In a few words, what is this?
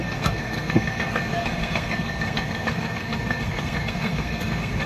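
engine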